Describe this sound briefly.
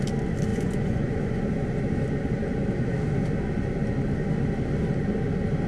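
Steady rumble of a vehicle's engine idling, heard from inside the cab.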